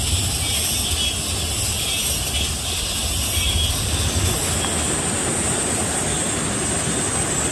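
Steady outdoor background noise: a low rumble with a steady high-pitched hiss above it that grows a little stronger after about five seconds.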